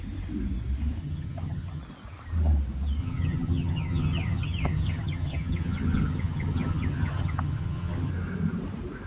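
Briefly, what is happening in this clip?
Birds chirping: many short, downward-sliding chirps throughout.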